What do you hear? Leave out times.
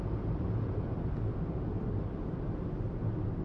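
Steady low rumble of a car being driven, engine and tyre noise heard from inside the cabin.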